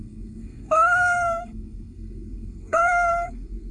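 White cat meowing three times, about two seconds apart, each meow short and even in pitch, over a low steady background hum.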